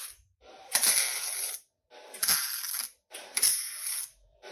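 MIG welder laying tack welds on steel plate: short bursts of crackling arc, each about a second long, four of them in a row with brief pauses between.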